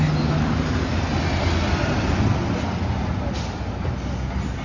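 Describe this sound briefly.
Diesel city buses passing close and pulling away from a stop, their engines running under the steady noise of traffic.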